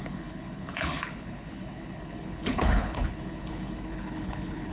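A door being handled: a couple of short knocks, then a heavier thump a little under three seconds in, the loudest sound, over a steady low hum.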